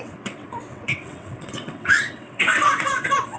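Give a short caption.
A baby laughing in short bursts, with an older child laughing along.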